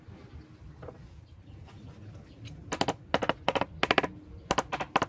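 Small hammer tapping nails into a wooden frame: about a dozen sharp taps in quick groups, starting about two and a half seconds in and stopping near the end.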